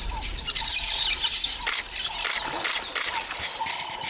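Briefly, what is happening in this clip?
Birds chirping and calling over outdoor water ambience.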